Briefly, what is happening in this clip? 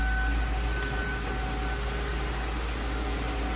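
2002 Ford Thunderbird's 3.9-litre V8 idling steadily.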